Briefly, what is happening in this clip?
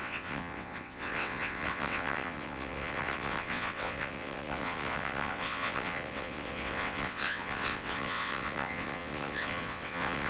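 JCB excavator's diesel engine running steadily under load.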